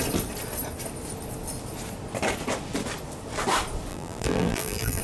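A basketball being bounced and shot at an outdoor hoop: a few dull thuds, then a louder knock and clatter near the end as the ball reaches the backboard and rim.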